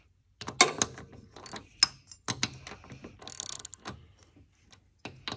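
Hand ratchet clicking in short, irregular runs as the bolts of a tapered collar on a pulley are tightened a few turns at a time.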